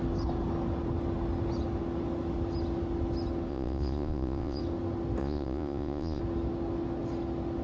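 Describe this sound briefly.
Steady mechanical hum.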